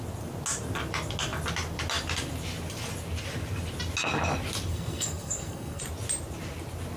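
Steel coilover parts (top hat, coil spring, screwdriver) clinking and clattering against each other and the concrete floor as the strut is taken apart by hand: a series of sharp metallic clinks, with the loudest clatter about three and a half seconds in and a few light ticks after.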